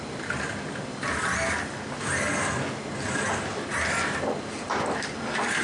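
Soft rubbing and scraping of plastic Cubelets robot blocks being handled and slid on a paper-covered table, in quiet swells about once a second, with one sharp click near the end as the magnetic cubes snap together.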